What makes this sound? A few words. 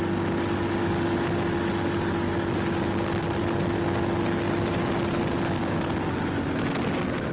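ultralight aircraft engine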